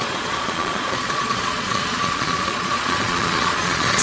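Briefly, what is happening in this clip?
Hand-held turning tool scraping into a spinning wooden blank on a lathe, a rough hiss of shavings being cut.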